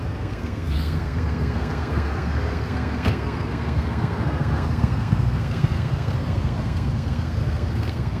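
Steady low rumble of vehicle engines running, with one sharp click about three seconds in.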